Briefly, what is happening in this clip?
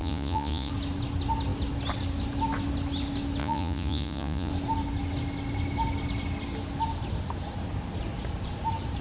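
Outdoor animal ambience.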